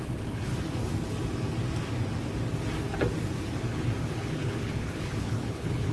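A spatula stirring and turning thick grated-carrot halwa in a non-stick pan, with a few soft scrapes and one light click a little under three seconds in, over a steady hiss and low hum.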